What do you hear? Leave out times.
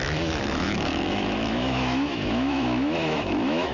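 KTM 350 SX-F's single-cylinder four-stroke engine revving hard and dropping back over and over as the motocross bike is ridden around the track, with the pitch rising under throttle and falling at each shift or corner. It is heard loud and close from the rider's helmet camera.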